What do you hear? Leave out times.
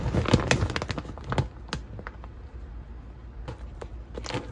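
Plastic bags of frozen seafood and dumplings crinkling as they are handled, in bursts.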